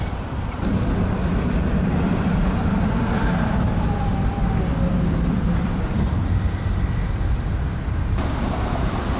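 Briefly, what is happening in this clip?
City street traffic: a steady wash of passing cars, a van and trams.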